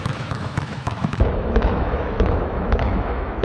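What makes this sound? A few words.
basketball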